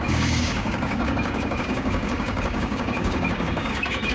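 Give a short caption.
Steady road traffic noise from vehicles on a highway.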